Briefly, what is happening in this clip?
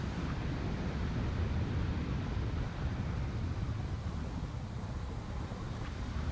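Wind buffeting the microphone of a camera on a paraglider in flight: a loud, steady, deep rush of wind noise with no engine.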